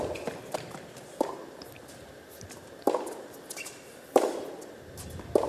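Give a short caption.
Tennis ball struck back and forth in a rally.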